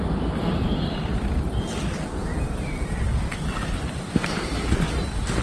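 Footsteps on a dry, leaf-covered dirt forest trail, under a steady low rumble of outdoor noise.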